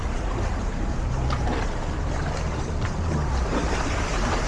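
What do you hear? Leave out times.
Wind buffeting the microphone over sea water, with the low steady hum of a boat engine underneath.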